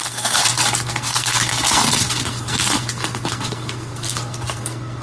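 Plastic cello wrapper of a Prizm basketball card pack crinkling and crackling as it is handled in the hand, busiest about halfway through.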